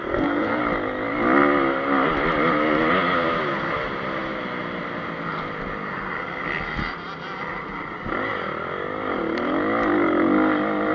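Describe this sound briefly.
Honda CRF250 single-cylinder four-stroke motocross engine under hard riding, its pitch climbing and dropping again and again as the throttle opens and closes. A few short knocks from the bike over the rough track.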